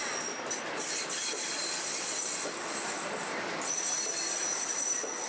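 Old passenger coaches of a departing train rolling slowly past, their wheels squealing on the rails in high thin tones that start and stop several times over a steady rolling rumble.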